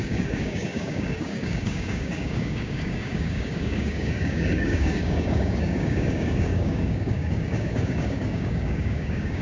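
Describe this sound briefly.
Freight cars of a mixed manifest train, tank cars and loaded gondolas, rolling steadily past close by. Their steel wheels make a continuous rumble and clatter on the rails.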